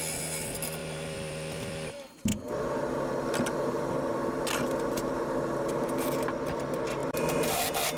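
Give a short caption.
Wood lathe running with a steady motor hum while a turning tool cuts the outside of a spinning cedar bowl blank in repeated scraping passes.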